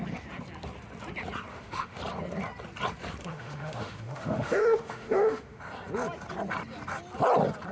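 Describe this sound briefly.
Dogs play-fighting, giving short barks, yips and growls as they wrestle.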